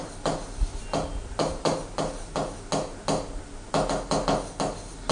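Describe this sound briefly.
Stylus tapping and clicking on the glass of an interactive display as words are handwritten.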